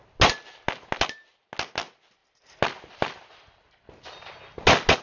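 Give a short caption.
Handgun fire from a practical pistol shooting stage: rapid pairs and short strings of shots with brief pauses between the strings.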